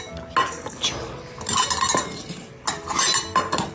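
Stainless steel cat food bowls clinking and clattering on a wooden table as food is served. There are a dozen or so sharp metallic clinks, some coming in quick runs.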